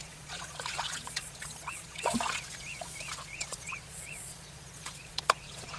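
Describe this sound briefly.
Hands groping for fish in shallow muddy water, with irregular small splashes and sloshes.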